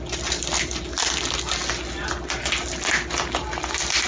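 Crinkling and crackling of a sealed plastic-and-foil ammunition package being handled and picked open by hand, in irregular sharp rustles.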